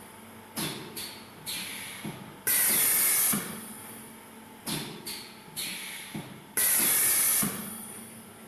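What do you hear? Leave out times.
Pneumatic cupcake batter filling machine cycling.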